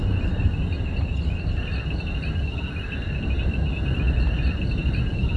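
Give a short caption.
Crickets chirping steadily over a low rumbling drone.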